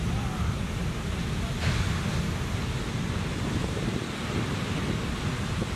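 Heavy shore-break surf: a steady rumble of breaking waves and whitewater with wind buffeting the microphone. The hiss grows suddenly louder about one and a half seconds in as a wave breaks.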